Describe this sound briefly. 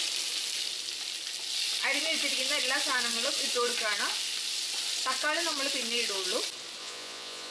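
Chopped onion, ginger, garlic, curry leaves and green chilli sizzling as they fry in hot oil in a non-stick kadai, stirred with a wooden spatula.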